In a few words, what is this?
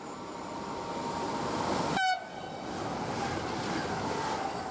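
train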